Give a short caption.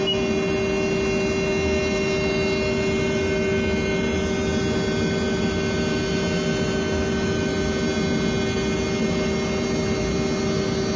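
Haas ST10Y CNC lathe running under power: a steady hum with a constant mid-pitched whine and fainter higher tones, unchanging throughout.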